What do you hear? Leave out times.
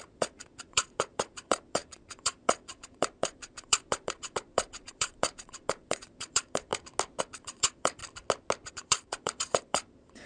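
Jacarandaz pocket cajón (cajón de bolso), a small handheld hardwood box drum, struck with the fingers in a samba rhythm.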